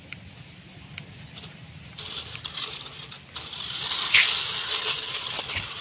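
Toy RC off-road truck driving off, its tyres rattling and crunching over gravel and a tarp spread with rice grains. The rattle starts about two seconds in and is loudest near the middle.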